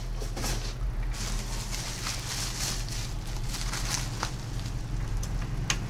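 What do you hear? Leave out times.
Bubble wrap crinkling and rustling as it is handled and pulled open, with a few sharp clicks, over a steady low hum.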